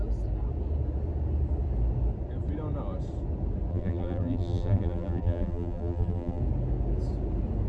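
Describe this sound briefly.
Steady low road rumble of a moving car heard from inside the cabin, with two people's voices talking over it.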